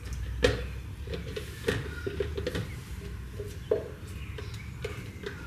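Lye solution being poured from one plastic jug into another that holds soap oils, a silicone spatula knocking and scraping against the plastic. There are a handful of soft taps, the clearest about half a second in, near two seconds and near four seconds.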